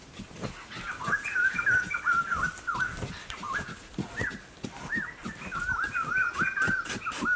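Puppies whimpering and whining in quick runs of short, high squeaks that rise and fall, with scattered faint knocks beneath.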